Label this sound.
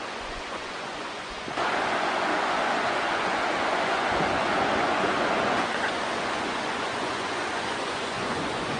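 waterfall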